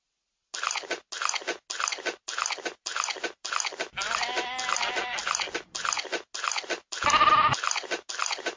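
A goat chewing close up: steady crunching, two to three crunches a second. A goat bleats faintly around the middle, then once short and loud about three quarters of the way in.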